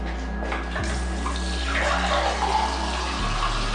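Kitchen tap running into a drinking glass, filling it with water, starting about two seconds in after a couple of small clicks.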